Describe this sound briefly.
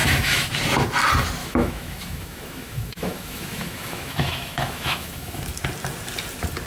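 A kitchen knife sawing through oranges on a wooden cutting board.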